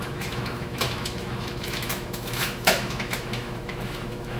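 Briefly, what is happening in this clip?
Kitchen clatter from someone moving about off to the side: scattered clinks and knocks of things being handled.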